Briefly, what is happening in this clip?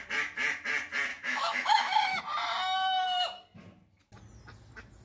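Roosters crowing and ducks calling in a string of short clips that cut abruptly from one to the next.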